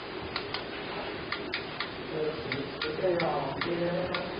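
Fingertip taps on a tablet oscilloscope's touchscreen buttons: about a dozen short, sharp clicks at an irregular pace.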